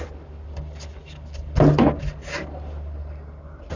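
White polystyrene foam casing being pulled out of a cardboard box and handled, with one sharp thump about two seconds in followed by a few short scraping rubs and faint clicks.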